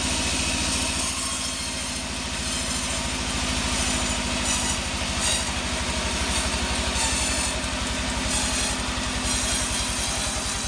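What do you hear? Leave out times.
Band sawmill running steadily between cuts, its drive giving a low, even hum.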